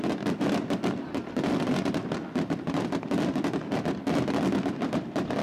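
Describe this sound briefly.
Aerial firework shells bursting in a dense, continuous barrage: many sharp bangs close together with crackling, and no break.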